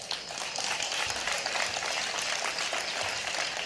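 Audience applause: many hands clapping in a dense, steady patter that starts just after the start.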